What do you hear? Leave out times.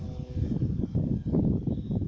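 Wind buffets the microphone with a gusty low rumble throughout.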